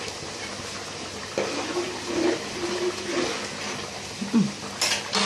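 A large aluminium pot of rice at a rolling boil, a steady bubbling hiss, while a ladle stirs through it. A few sharp knocks near the end.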